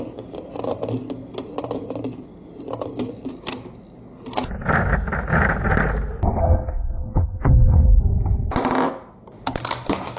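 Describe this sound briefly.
Balls rolling and rattling through the clear plastic tubes, chutes and funnel bowl of a magnetic-tile marble run, a continuous clatter of small plastic clicks that changes character several times.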